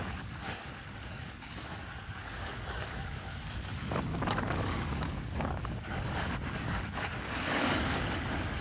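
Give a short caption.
Wind buffeting the camera microphone during a snowboard descent.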